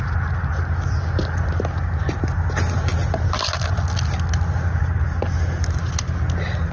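Gravel and rocks being handled in plastic gold pans and a classifier screen: scattered small clicks and scrapes, with a louder plastic knock and rattle about three and a half seconds in as one pan is set down on another. A steady low rumble runs underneath.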